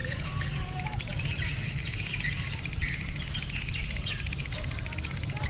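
Insects trilling and birds chirping, a fast, even ticking that carries on without a break, over a steady low rumble.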